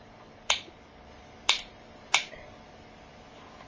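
Three sharp clicks from the twist dial at the base of a Sure Maximum Protection cream antiperspirant, turned to push the cream up through the holes in its top.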